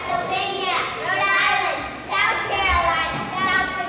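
Young children talking and chattering, several high voices overlapping.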